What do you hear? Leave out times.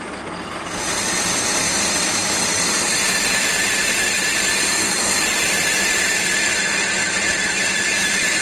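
Metal lathe cutting a spinning metal workpiece: the tool bit scraping the metal gives a dense hiss with steady high-pitched whining tones.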